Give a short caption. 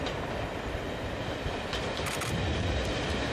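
Class 101 diesel multiple unit approaching on the line, its running noise growing louder.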